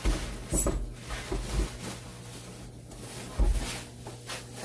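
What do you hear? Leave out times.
Packaging and a boxed appliance being handled during unboxing: rustling with scattered knocks and bumps.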